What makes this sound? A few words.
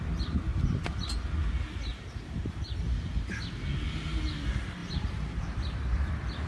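bird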